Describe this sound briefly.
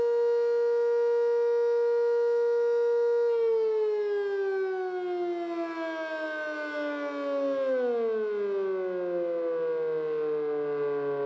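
Sentry 10V outdoor warning siren sounding the steady Alert signal, a loud, unwavering tone.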